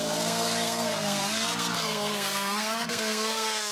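Car engine revving hard and held at high revs, its pitch wavering slowly up and down.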